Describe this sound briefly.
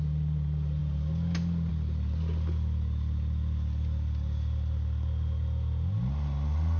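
Side-by-side UTV engine idling steadily.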